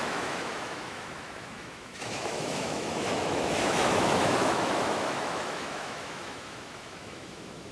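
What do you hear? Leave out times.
Ocean surf washing ashore.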